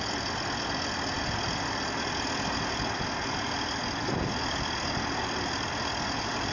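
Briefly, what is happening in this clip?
Kirovets K-700 tractor's diesel engine running steadily.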